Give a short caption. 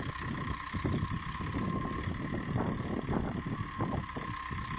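LKT-81 forestry tractor's diesel engine running while its hydraulic crane loads brush, the engine note swelling and easing as the crane works, with a steady high whine.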